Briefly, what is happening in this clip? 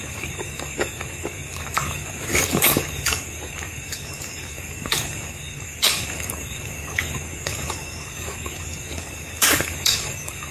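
Close-miked eating by hand.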